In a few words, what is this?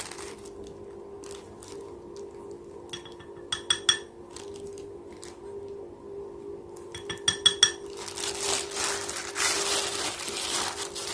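plastic bag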